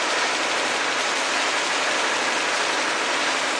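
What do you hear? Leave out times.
Shallot packing-line machinery running steadily: the conveyor and hopper make a constant mechanical hum with a steady drone.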